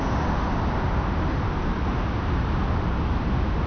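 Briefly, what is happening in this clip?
City street traffic heard from a moving bicycle, under a steady low rumble.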